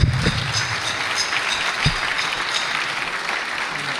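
Audience applause, an even wash of many hands clapping. A few low thumps come near the start and one about two seconds in.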